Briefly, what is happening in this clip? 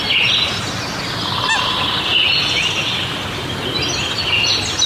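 Birds calling: many short, overlapping chirps and calls.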